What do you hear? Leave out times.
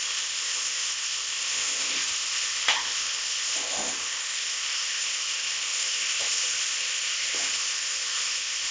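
Minced beef and onions sizzling steadily in a frying pan as they brown, stirred with a spatula. A few sharp knocks of the utensils on the pan stand out.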